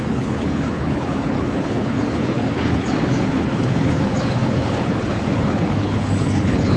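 Steady low rumble of distant road traffic, with a few faint short high chirps now and then.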